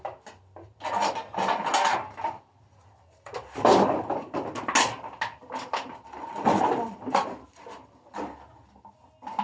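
Plastic bottles and bags crinkling and clattering as recyclables are picked up and sorted by hand, in irregular bursts with sharp clicks.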